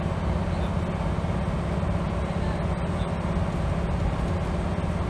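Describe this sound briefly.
Scania L94UB single-decker bus's rear-mounted 9-litre diesel engine running steadily while the bus is under way, heard from inside the passenger saloon over road and tyre noise.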